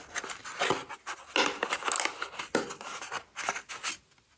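A braided charging cable being pulled out of its cardboard box tray: irregular rustling and scraping of cardboard with a few sharp knocks, the loudest about one and a half seconds in and again near three seconds.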